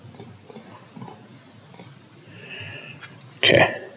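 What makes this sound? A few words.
computer mouse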